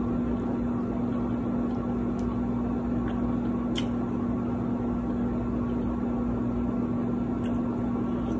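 Steady low electrical hum with an even background hiss, like a running household appliance, broken only by a faint soft click about halfway through and another near the end.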